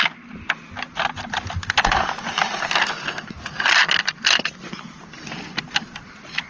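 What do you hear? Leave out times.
Small hard plastic toy pieces rattling and clattering in a toy skid-steer loader's bucket and dump truck bed, with plastic scraping and knocking on a wooden table, in irregular bursts.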